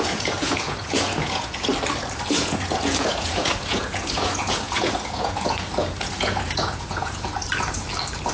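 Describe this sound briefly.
A cat and a dog eating: quiet, irregular small clicks of chewing and licking, with a few louder clicks now and then.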